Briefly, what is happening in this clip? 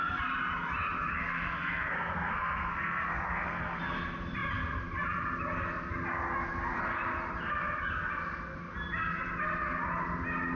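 A pack of deer hounds baying on a running chase, many voices overlapping and calling without a break: the dogs are on a deer's track.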